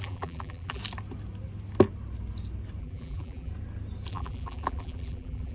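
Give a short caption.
Dry coconut coir and crumbled rain tree leaves being scooped by hand into a plastic nursery pot, giving scattered rustles and light clicks.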